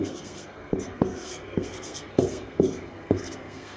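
Marker pen writing on a whiteboard: a string of short strokes and taps, about two a second.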